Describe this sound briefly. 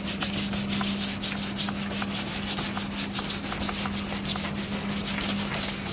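Cloth pad rubbing quickly back and forth over a card stencil, scrubbing paint through its cut-outs onto the paper beneath. The rubbing comes in long bouts and stops briefly a few times.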